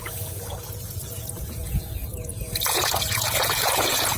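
A hand splashing and sloshing in shallow rice-field water while feeling for a crab, with a burst of splashing from about three seconds in to just past four seconds.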